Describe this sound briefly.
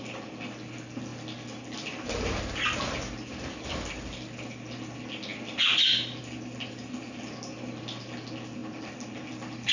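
Water trickling steadily from a small fountain tube into a budgie bath tub.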